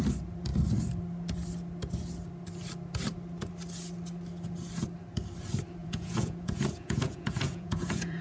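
Crayon held on its side and rubbed back and forth over paper laid on a textured cardboard collagraph block, a run of short, irregular strokes.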